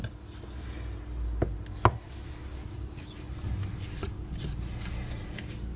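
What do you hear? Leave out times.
Cast-iron Myford lathe sliding table being handled on its wooden block.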